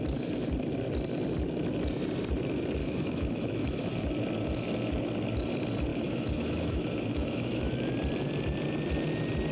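Gas turbine (jet) engine running on a test bed: a loud, steady roar with a low thumping about three times a second. A thin whine climbs in pitch near the end and then holds, as the engine speeds up.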